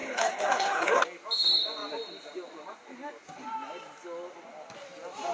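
A man's voice talking that cuts off abruptly about a second in, followed by quieter open-air football-pitch sound: distant players' voices and a brief high steady referee's whistle. The voices grow louder again near the end.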